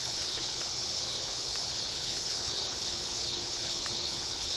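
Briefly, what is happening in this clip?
Steady high-pitched chorus of insects, with a few faint scattered clicks from hands handling the fishing rod, reel and line.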